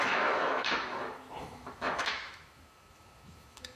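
Hands handling small computer parts on a tabletop: a rustling scrape for the first two seconds or so, with a sharp click about a second in and another just after two seconds, then only faint taps.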